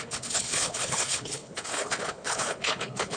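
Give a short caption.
Cutlery and kitchen utensils clinking and clattering, lifted out of a wire dish rack and dropped into a kitchen drawer in a quick, irregular run of clicks.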